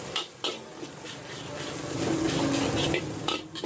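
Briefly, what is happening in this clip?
A long metal spatula stirring and scraping rice around a carbon-steel wok, with irregular sharp clanks as it strikes the pan, about a dozen in all, over the sizzle of stir-frying.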